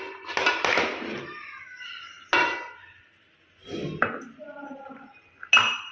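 A metal ladle knocking and scraping against a metal pot as thick mango milkshake is scooped out: four sharp clinks that ring briefly. Near the end the milkshake is poured from the ladle into a glass mug.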